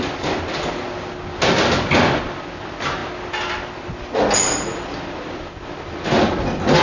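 Press brake bending a sheet of 1/8-inch aluminium: loud metallic clanks and sheet-metal rattles come in four bouts over a faint steady machine hum, with a brief high metallic ring about four and a half seconds in.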